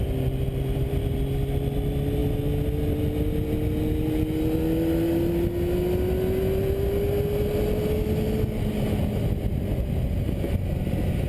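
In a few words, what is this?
motorcycle engine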